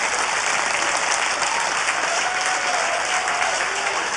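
Audience applauding: dense, steady clapping from a full theatre crowd.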